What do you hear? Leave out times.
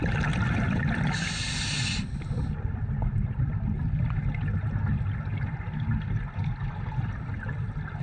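Scuba diver breathing through a regulator underwater.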